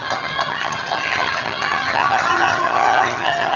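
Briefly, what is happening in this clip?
Football players shouting to one another on the pitch during play, several high voices overlapping.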